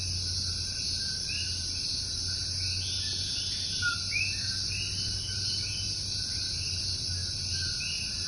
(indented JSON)
{
  "title": "Puerto Diablo, Vieques, Puerto Rico - Vieques Coqui Chirps",
  "date": "2013-03-10 19:32:00",
  "description": "Coqui chirps and other ambient noise behind our place on Vieques",
  "latitude": "18.16",
  "longitude": "-65.43",
  "timezone": "America/Puerto_Rico"
}